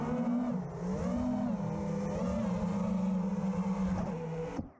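FPV freestyle quadcopter's brushless motors and propellers whining, the pitch rising and falling repeatedly with the throttle, then cutting off suddenly near the end.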